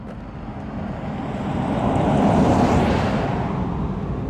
Soundscapes > Urban
Car driving by recorded in an urban area.
car, traffic, vehicle